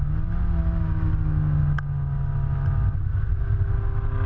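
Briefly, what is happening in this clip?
Opel Corsa OPC Nürburgring's turbocharged 1.6-litre four-cylinder exhaust at full acceleration through the gears.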